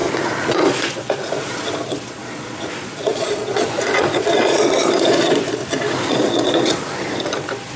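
Thread being pulled through the guides of a household sewing machine while it is threaded by hand: faint rubbing and scraping of thread and fingers on the plastic housing, with a few light clicks near the start and about half a second in, and denser rubbing in the middle.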